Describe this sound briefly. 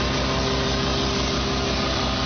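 Small stationary engine running steadily, belt-driving a forage chopper that is shredding dry corn stalks fed in by hand.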